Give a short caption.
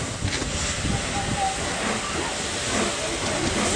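Steam hissing steadily from Peppercorn A1 Pacific steam locomotive No. 60163 Tornado as it stands in steam, with a few short clicks.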